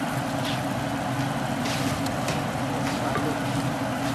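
A steady low hum with a few faint scrapes of a wooden spoon stirring a thick sauce in a metal pot.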